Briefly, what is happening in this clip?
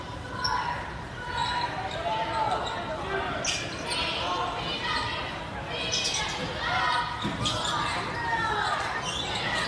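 A basketball bouncing on a hardwood gym floor, with many sharp knocks scattered among the talk of spectators, all echoing in a large gymnasium.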